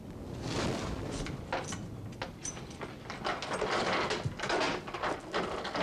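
A wooden door rattling and knocking in irregular bursts, with rushes of noise between the knocks.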